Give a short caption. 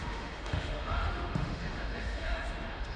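Indistinct voices and chatter echoing in a large sports hall, with balls bouncing on the wooden floor and occasional brief high squeaks.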